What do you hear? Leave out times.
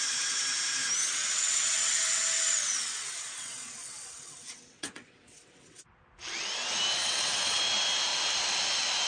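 Electric magnetic drill press boring a hole through a steel I-beam with an annular cutter: the motor spins up with a steady high whine that sags slightly in pitch as the cutter bites.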